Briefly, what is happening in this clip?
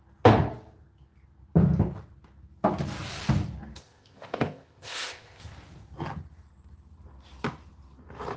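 Handling noise on a tumble dryer: a string of irregular knocks and bumps against its casing.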